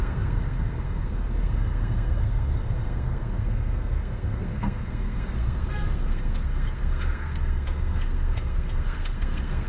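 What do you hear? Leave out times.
Steady low engine and road rumble inside the cab of a large vehicle driving at low speed.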